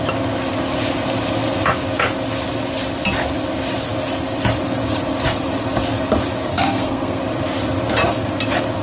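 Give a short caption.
Fried rice with beef and egg sizzling in a wok while a spatula stirs and turns it, with a steady frying hiss and several sharp knocks of the spatula against the pan.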